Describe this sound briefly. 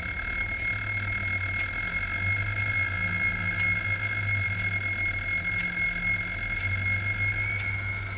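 Steady high-pitched electrical whine of several tones from a home-built wind-turbine charge regulator, over a low hum that swells and fades.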